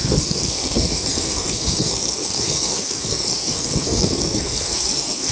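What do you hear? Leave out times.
Steady, unbroken drone of cicadas in summer trees, with wind rumbling on the microphone underneath.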